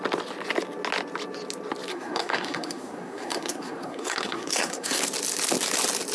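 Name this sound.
plastic wrap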